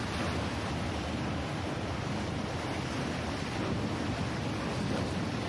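Steady rush of wind buffeting the microphone as it is held out of a moving train above the sea, with a low rumble underneath and no breaks or beats.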